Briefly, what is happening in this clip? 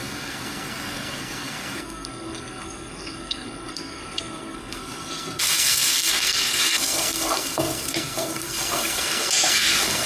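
Food frying and sizzling in a pan as it is stirred, with a few sharp clinks of the utensil against the pan.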